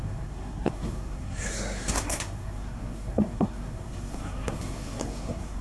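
Scattered clicks and knocks of a small brass lock and a screwdriver being handled on a desk. The sharpest click comes about a second in, a short scraping rustle follows, then a pair of knocks and a few lighter clicks.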